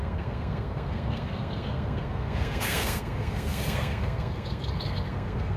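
Forest ambience with a steady low rumble, a brief hissing rustle about two and a half seconds in, and a few faint high bird chirps about four and a half seconds in.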